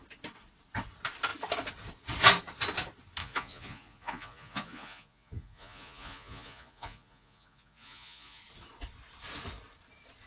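Rummaging: plastic bags rustling and stored things knocked and shifted about, in scattered short bursts, the loudest about two seconds in.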